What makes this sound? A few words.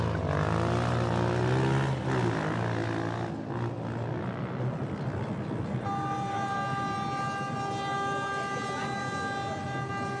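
engine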